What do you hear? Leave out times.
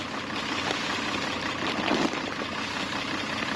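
Farm tractor's diesel engine running steadily.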